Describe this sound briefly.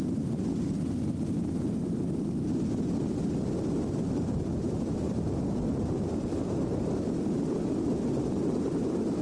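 Robinson R22 helicopter's engine and rotor noise heard from aboard in flight: a steady low drone.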